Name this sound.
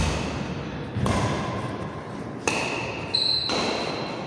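badminton racket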